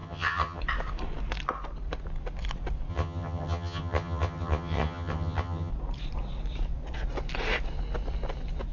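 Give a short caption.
Close-miked chewing of a soft chocolate dessert.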